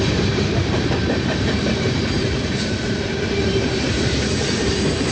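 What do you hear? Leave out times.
Freight cars of a mixed freight train, tank cars and covered hoppers, rolling past close by: a steady rumble and clatter of steel wheels over the rail joints.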